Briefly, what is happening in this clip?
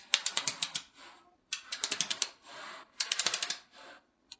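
Small magnetic balls clicking and rattling as they snap together and are pushed across a hard surface by a finger. Bursts of rapid clicks come with single clicks between them.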